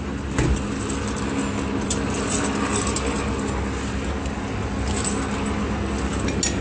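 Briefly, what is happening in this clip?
Steady street noise with a low engine hum, broken by scattered sharp metallic clinks and jangles of small hard objects handled in a bag.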